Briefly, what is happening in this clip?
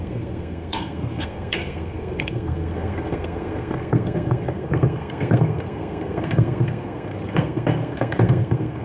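Metal spoon stirring a syrupy agar mixture in a stainless steel bowl in a double boiler, with irregular clinks and scrapes against the bowl's side.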